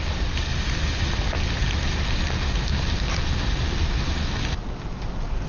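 Sliced sausages sizzling in a frying pan on a small camping stove, with a few sharp pops. The sizzle cuts off abruptly about four and a half seconds in, leaving a low rumble.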